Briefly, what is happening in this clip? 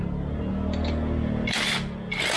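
Cordless impact wrench spinning a car's lug nut onto its wheel stud with a steady motor whir, after a few light clicks as the socket is fitted.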